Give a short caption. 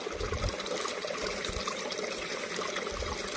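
Shallow stony stream trickling steadily over pebbles.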